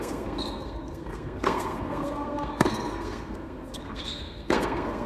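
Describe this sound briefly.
Tennis rally in an indoor hall.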